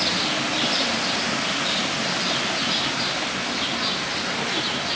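Steady rushing of water spilling over a small stone weir, with faint high bird chirps repeating over it.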